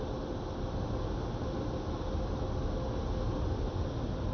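Automatic car wash dryer blowers blasting air over the car, heard from inside the car as a steady, loud rush with a constant hum, getting a little louder near the end.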